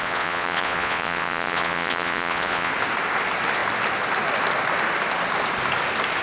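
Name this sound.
applause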